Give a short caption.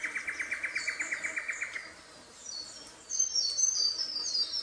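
Small forest birds chirping and twittering on and off throughout.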